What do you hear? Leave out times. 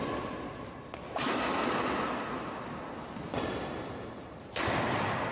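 Badminton rally in a reverberant hall.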